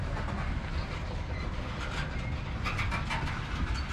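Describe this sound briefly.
Covered hopper cars of a freight train rolling past: a steady low rumble of steel wheels on rail.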